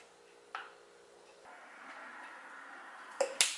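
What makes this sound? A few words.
pouring food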